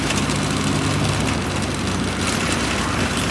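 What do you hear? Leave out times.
Engine and road noise inside the cabin of a VW Voyage with its AP four-cylinder engine, driving at steady speed, the engine note shifting a little now and then.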